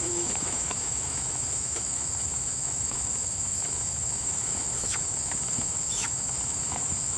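Steady high-pitched chorus of insects, with faint hoofbeats of a horse walking on dirt and a few short falling chirps.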